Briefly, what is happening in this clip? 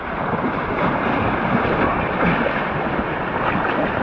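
Rushing whitewater river water splashing close to the microphone during a hydrospeed run, with wind buffeting the microphone.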